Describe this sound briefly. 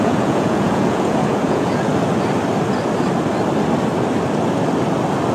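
Muddy floodwater of a nullah in spate rushing over a wide bed: a steady, even rush of water.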